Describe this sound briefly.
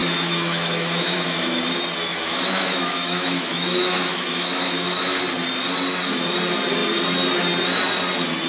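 Electric motor and propeller of an indoor Depron Yak 55 model aeroplane whining steadily while it hovers nose-up, the pitch wavering up and down as the throttle is worked.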